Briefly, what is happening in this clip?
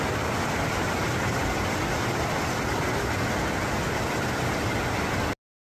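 Waimea Falls pouring into its plunge pool: a steady, even rush of falling water.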